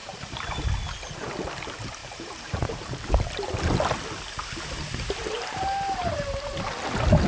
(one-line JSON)
{"title": "premier enregistrement de cetace", "date": "2010-07-24 15:45:00", "description": "Hydrophone_Chant des baleines_22/07/2010", "latitude": "-21.00", "longitude": "55.25", "timezone": "Indian/Reunion"}